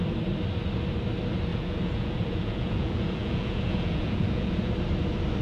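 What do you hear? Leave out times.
Road and engine noise inside a moving car: a steady low rumble with faint steady hums.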